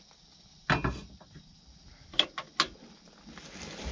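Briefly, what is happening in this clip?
Frying pan and cooking gear being handled and set on a portable stove: a series of separate clinks and knocks with soft rustling between them.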